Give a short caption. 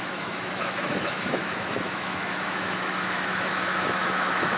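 Passenger train's stainless-steel coaches rolling past at close range.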